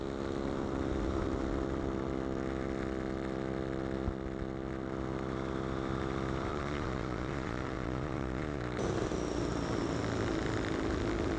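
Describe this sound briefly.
Engine of a giant-scale (75%) RC Piper Cub model airplane, recorded on board in flight, running at a steady speed.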